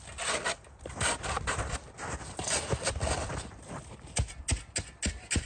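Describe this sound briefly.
Shovel scraping and crunching into snow-covered mulch in irregular strokes, digging for overwintered carrots.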